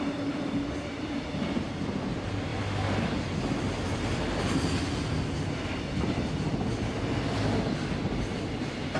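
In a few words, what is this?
freight train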